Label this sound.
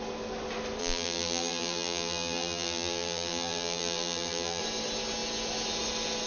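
surgical burr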